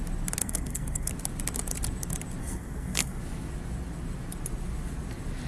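Computer keyboard typing: a quick run of key clicks over the first two and a half seconds, then a single louder click about three seconds in and a few scattered clicks after, over a steady low hum.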